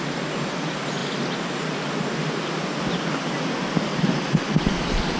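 Steady outdoor background noise of wooded countryside, an even hiss with no clear single source, broken by a few soft low thumps near the end.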